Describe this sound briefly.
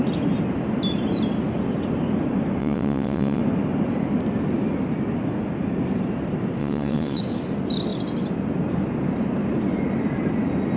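Birds chirping over a steady low city rumble.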